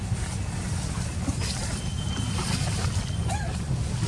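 Dry leaves rustling and crackling as monkeys move over a leaf-littered ground, over a steady low outdoor rumble.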